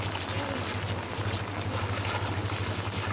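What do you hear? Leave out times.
Steady rushing hiss of water in a flooded landscape.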